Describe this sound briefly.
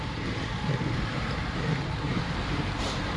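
Steady road and wind rumble on a bike-mounted action camera's microphone during a slow climb.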